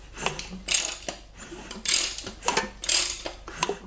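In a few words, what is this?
ratchet wrench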